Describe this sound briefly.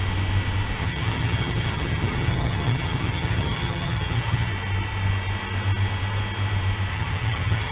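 Propel HD Video drone's electric motors and propellers running in flight, heard close up through its onboard camera's microphone: a steady buzzing whine with a low hum underneath and high tones that waver slightly in pitch.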